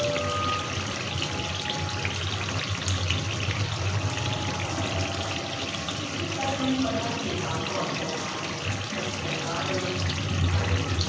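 Chicken curry gravy bubbling and sizzling as it simmers in an open steel kadhai, cooking down, with many fine crackles and a low steady hum underneath.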